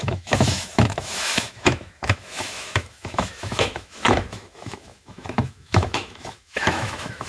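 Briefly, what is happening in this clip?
Hands pushing a Ford Explorer's plastic door sill trim and rubber weather strip back into place: irregular knocks, thumps and clicks as the trim is pressed down and its clips snap in.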